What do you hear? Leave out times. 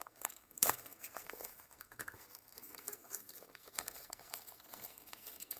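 Crumpled packing paper and kraft paper rustling and crinkling as hands unwrap a packed plant.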